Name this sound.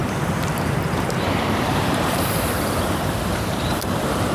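wind and water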